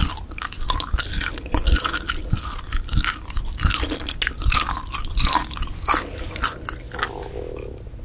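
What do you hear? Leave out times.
Close-miked biting and chewing of grilled dried filefish fillet (jwipo): irregular crisp crunches and chewy mouth clicks.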